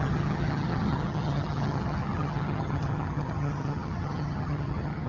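Steady hum of road traffic, a low rumble with a light hiss over it, easing slightly toward the end.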